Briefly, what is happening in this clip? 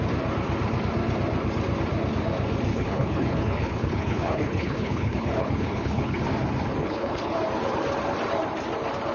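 John Deere 630 two-cylinder tractor engine running steadily under load while a John Deere 14T square baler picks up and packs hay, its pickup and plunger clattering along.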